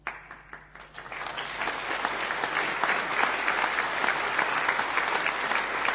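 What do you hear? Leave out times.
Audience applauding.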